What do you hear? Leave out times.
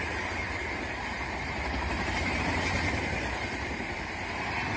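Express passenger train running past at speed.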